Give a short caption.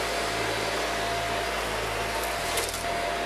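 Brand-new Shark upright vacuum cleaner switched on and running.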